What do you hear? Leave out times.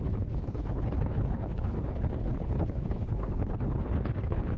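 Wind buffeting the microphone of a fishing boat running at speed across a lake: a loud, steady rumble, with water rushing and spraying off the hull.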